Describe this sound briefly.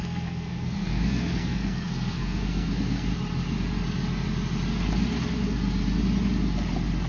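Jeep Comanche pickup's engine running at low revs under small throttle changes as it crawls over rock.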